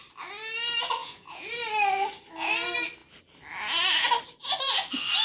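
Baby crying and fussing in a string of short, high-pitched wails with brief breaks between them, a protest as the twin grabs at its pacifier.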